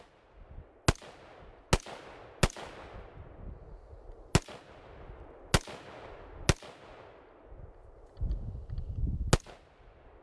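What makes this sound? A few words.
rifle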